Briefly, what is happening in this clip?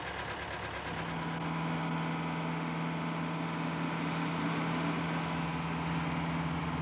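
Truck engine running steadily at cruising speed, heard from inside the cab, as one steady hum over road noise.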